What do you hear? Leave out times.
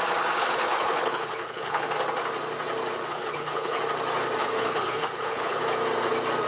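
Milling machine running with a gear cutter turning on its arbor.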